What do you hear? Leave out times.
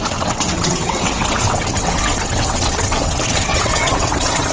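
Fish curry gravy boiling hard in a pan on a lit gas burner: a steady bubbling hiss with many small pops.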